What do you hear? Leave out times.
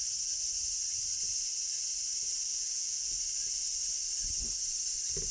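Large brown cicadas shrilling: a continuous, even, high-pitched sizzle that holds steady without a break. A few faint low thuds sound now and then beneath it.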